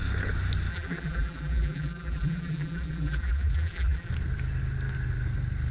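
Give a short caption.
Quad bike (ATV) engine running at low speed on a rough track, its low hum stepping up and down in pitch with the throttle, with a few scattered clicks and knocks from the ride.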